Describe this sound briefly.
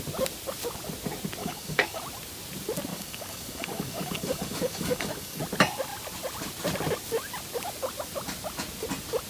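Guinea pigs.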